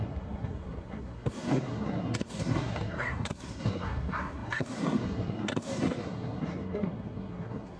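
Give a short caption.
Aerial firework shells bursting overhead.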